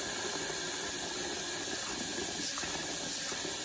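Hot water running steadily from a kitchen faucet into a glass bowl in a stainless-steel sink, a continuous hiss of splashing water.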